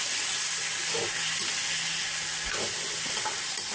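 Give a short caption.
Raw pork ribs sizzling in hot oil in a wok with sautéed garlic and onion, stirred with a metal spatula. The steady sizzle is broken by a few sharp clicks of the spatula against the pan.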